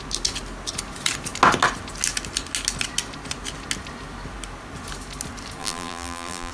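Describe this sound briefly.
Hard plastic clicks and snaps as a Tamiya Mini 4WD AR chassis is taken apart by hand: the battery cover comes off and the batteries are pulled out.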